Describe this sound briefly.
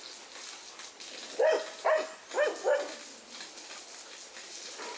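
Dog barking in short bursts.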